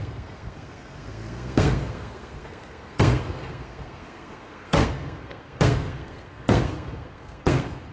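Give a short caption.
Aerial firework shells from the 12th May Fireworks Factory bursting in the sky.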